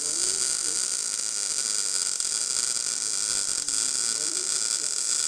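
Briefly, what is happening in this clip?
MIG welding arc burning steadily, a continuous hissing buzz as the wire feeds into the weld.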